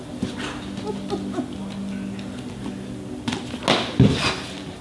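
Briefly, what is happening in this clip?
A kick striking a small object balanced on a person's head.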